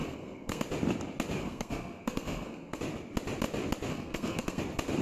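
Aerial fireworks bursting overhead in a rapid barrage: sharp bangs in quick, irregular succession, several a second, with continuous noise between them.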